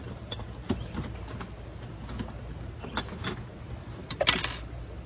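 Kitchen utensils clinking and rattling as a hand rummages through a wicker storage basket, in scattered short clicks, with a louder clatter of several knocks about four seconds in.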